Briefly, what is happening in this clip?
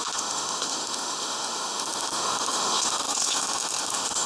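Hawfinch husking sunflower seeds on a feeder tray: a steady patter of small clicks and cracks from its heavy bill working the shells, with a few louder cracks.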